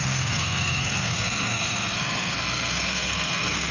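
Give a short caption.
A motor engine running steadily, with a few faint thin high tones above it.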